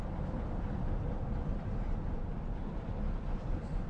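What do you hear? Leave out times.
Scania 144's V8 diesel engine running steadily under way, heard from inside the truck cab, with a few brief hisses and clicks such as air-brake releases.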